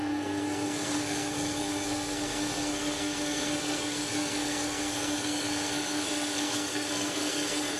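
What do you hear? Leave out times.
Benchtop drill press running steadily with a strong hum as it drills 6 mm holes through flat steel bar with an HSS bit.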